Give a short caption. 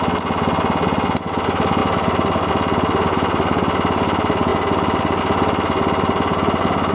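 The 14-horsepower gasoline engine of a homemade motorized dog sled running under load as it pulls the sled over snow.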